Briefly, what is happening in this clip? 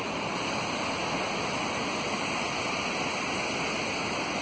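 A large waterfall plunging into its pool, with the river rushing below: a loud, steady, unbroken rush of falling water.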